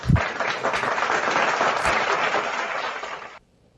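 Crowd applause, a recorded clapping effect played into the live stream, cutting off suddenly a little before the end.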